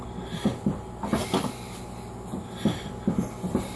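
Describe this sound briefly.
Dough being kneaded by hand on a countertop.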